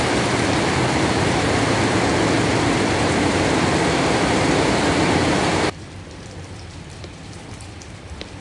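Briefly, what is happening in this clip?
Heavy rain pouring down as a loud, steady hiss.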